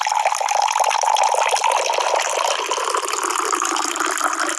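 Coffee poured from a stainless steel stovetop moka pot into a ceramic cup: a steady splashing stream, its pitch rising slightly as the cup fills.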